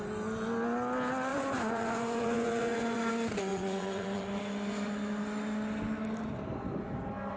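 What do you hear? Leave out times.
Single-seater racing car's engine accelerating hard.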